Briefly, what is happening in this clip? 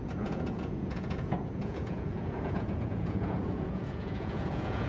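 Railway fuel tank wagons rolling slowly past close by. A steady rumble is broken by many sharp clicks and clatters of steel wheels on the rails.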